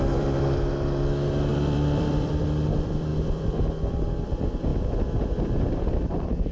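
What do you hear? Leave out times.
A small fishing boat's engine being opened up.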